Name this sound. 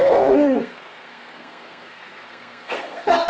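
scream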